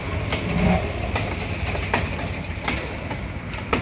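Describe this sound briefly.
Road traffic running by in a steady low rumble.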